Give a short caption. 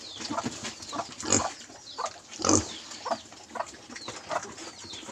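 Pigs feeding at a trough.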